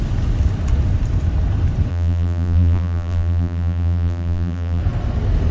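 Steady low rumble with a faint hiss above it.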